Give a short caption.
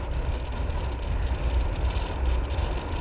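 Piaggio MP3 500 three-wheeled scooter under way, its single-cylinder engine running steadily. A steady rush of wind and road noise and a low buffeting rumble of wind on the microphone run over it.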